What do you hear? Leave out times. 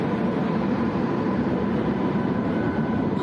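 A Shatabdi Express of LHB coaches, behind a WAP-7 electric locomotive, rolling past along the platform as it arrives, with a continuous rumble of wheels on rail.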